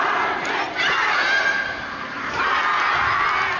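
A yosakoi dance team shouting a chant together, three long group shouts about a second apart.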